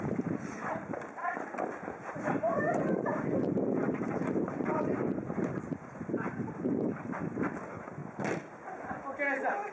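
Futsal players calling out over the play, with sharp kicks of the ball on artificial turf; the loudest kick comes near the end.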